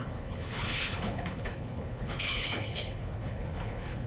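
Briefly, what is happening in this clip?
Dishes and a cooking pot being handled at a kitchen counter: scattered ceramic clinks, scrapes and knocks as food is dished out.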